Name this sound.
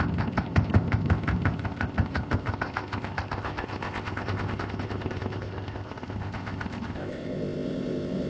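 tractor engine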